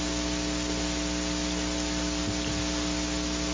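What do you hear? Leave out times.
Steady electrical mains hum over a constant hiss, with a few faint, scattered clicks.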